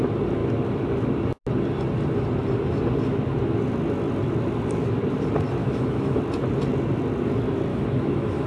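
A steady low rumble of background noise, with a few faint clicks of a utensil against a glass mixing bowl as pancake batter is stirred by hand. The sound cuts out completely for a moment about a second in.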